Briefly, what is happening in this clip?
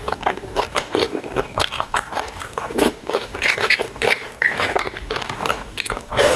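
Close-miked eating: a person biting and chewing braised beef bone marrow and meat, a dense run of wet mouth clicks and smacks.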